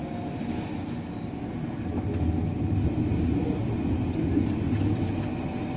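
Berlin S-Bahn electric train running at speed, heard from inside the carriage: a steady low rumble of wheels on the track with a faint steady whine and a few light clicks.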